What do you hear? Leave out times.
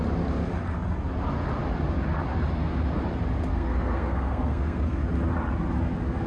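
Outdoor street ambience carried by a steady low engine rumble, with no single event standing out.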